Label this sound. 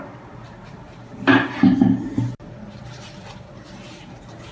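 pastry sheet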